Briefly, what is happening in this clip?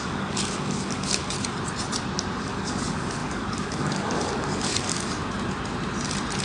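Soft rustling and scattered light clicks of folded paper origami units being handled and pressed together on a ring, over a steady faint background hiss.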